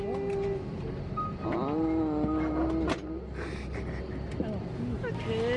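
Steady low drone of an airliner cabin, with a voice singing long held notes over it and a few sharp clicks.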